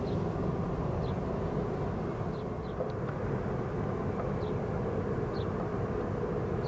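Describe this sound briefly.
Embraer E190-E2's Pratt & Whitney PW1900G geared turbofans running at taxi power from a distance: a steady low drone with a faint hum.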